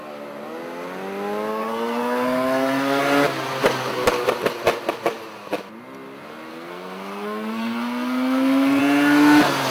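Mazda RX-7's rotary engine revving hard as the car accelerates, its pitch climbing, then a rapid string of about eight sharp exhaust backfire pops about three and a half seconds in. It pulls again with rising pitch and passes close by, loudest about nine and a half seconds in, the pitch falling as it goes past.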